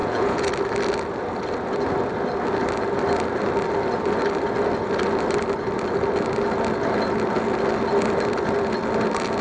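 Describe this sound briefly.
Steady rolling noise of a bicycle ridden on pavement, picked up by a camera mounted on the bike: a continuous rumble with a constant hum and scattered clicks and rattles.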